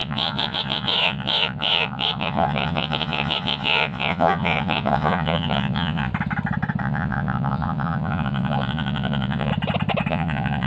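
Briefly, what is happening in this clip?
White-breasted waterhen calls.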